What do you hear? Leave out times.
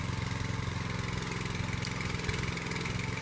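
Small engine running steadily to power a Metavic log loader's hydraulic crane.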